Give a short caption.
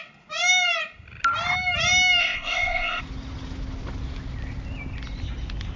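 Indian peafowl (peacock) calling: loud, arching wails.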